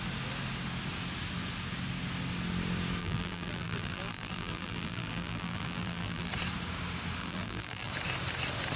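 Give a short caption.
Wind rushing over the camera microphone during parachute canopy flight.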